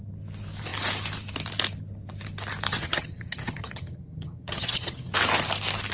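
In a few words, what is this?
packaging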